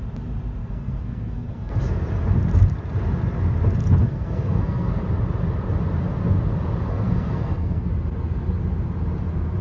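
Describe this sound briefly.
Road and engine noise inside a moving car's cabin: a steady low rumble.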